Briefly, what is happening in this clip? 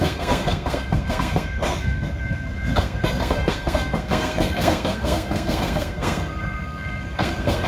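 A suburban electric train passes.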